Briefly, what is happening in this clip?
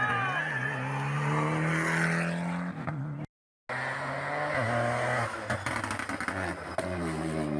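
Rally cars at full attack on a tarmac stage, engines revving hard and rising and falling in pitch as they shift up and down through the gears.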